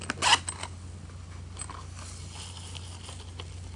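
Hard plastic seashell-shaped zipper case being handled: a sharp plastic click about half a second in, then a zipper-like scrape lasting about a second.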